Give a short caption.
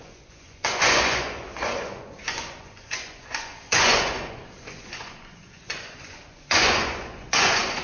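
Wing Tsun wooden dummy (mook yan jong) being worked through its form: an irregular series of sharp wooden knocks and thuds as forearms, palms and shins strike the dummy's wooden arms, trunk and leg. Some strikes come singly, others in quick runs of two or three, each dying away briefly.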